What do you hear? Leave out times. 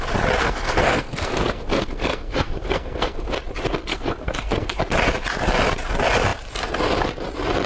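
Refrozen powdery ice being bitten and chewed, a dense run of crunches.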